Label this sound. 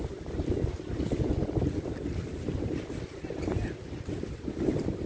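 wind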